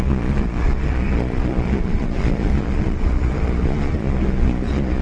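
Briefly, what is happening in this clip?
Osaka Metro 30000 series subway train pulling out past the platform: a loud, steady running rumble of its wheels on the rails.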